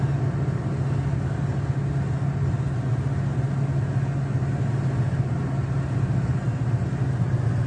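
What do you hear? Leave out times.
Car cruising at highway speed, heard from inside the cabin: a steady low engine drone mixed with tyre and road noise.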